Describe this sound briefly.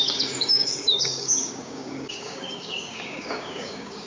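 Wild songbird singing in woodland.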